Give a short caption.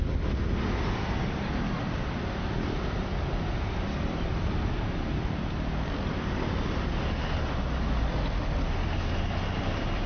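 Steady, loud road traffic on a busy city avenue: trucks, buses and cars running past.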